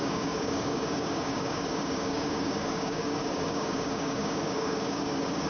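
A New York City subway train standing at a station platform, its onboard equipment giving a steady whirring hum: two low steady tones over an even whoosh.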